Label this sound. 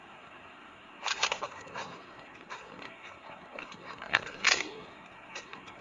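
cable handling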